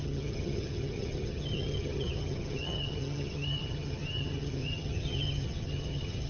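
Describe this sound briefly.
Outdoor ambience of birds and insects: a bird repeats short hooked chirps in runs of several notes, over a steady high insect whine and a low rumble of background noise.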